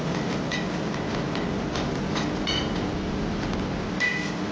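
Forge running with a steady rushing noise as a clamped billet of stacked steel bars heats in it. Light, ringing metal clinks come every half second or so, the clearest about three quarters of a second in, near two and three quarter seconds, and near the end.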